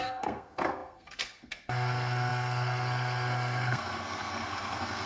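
A few metallic clinks and knocks against a steel mixing bowl. About two seconds in, a Smeg stand mixer starts up and runs steadily with its wire whisk, creaming butter and sugar. Its hum becomes a little quieter about four seconds in.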